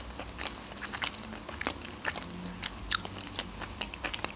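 Close-miked chewing of a mouthful of Olivier salad, with small wet mouth clicks throughout and one sharper click about three seconds in.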